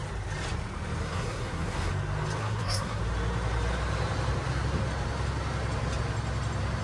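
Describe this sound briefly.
1981 Mack dump truck's diesel engine running as the truck drives slowly, heard from inside the cab.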